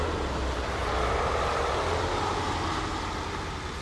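Tanker truck driving past on a wet road: its diesel engine rumbles under a steady tyre hiss, growing fainter as the truck moves away.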